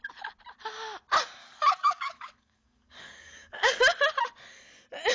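A young woman laughing hard in breathy, gasping bursts. There are two bouts with a short pause between them, about halfway through.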